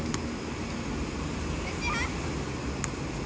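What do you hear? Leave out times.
Steady low rumble of outdoor urban traffic noise.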